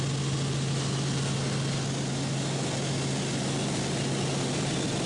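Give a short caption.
Helicopter cabin noise in flight: the steady drone of the rotor and engine, with a strong low hum that holds unchanged throughout.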